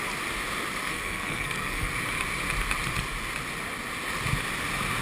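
Whitewater rapids rushing around an inflatable raft, a steady wash of churning river water.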